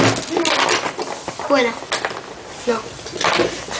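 A sharp knock of hard plastic on a tabletop just after the start, followed by a few lighter taps, amid children's talk.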